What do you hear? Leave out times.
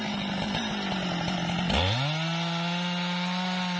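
Husqvarna 395 XP two-stroke chainsaw cutting through trembesi logs. The engine runs at full throttle, and its pitch sags and recovers over and over as the chain bites into the wood and frees again.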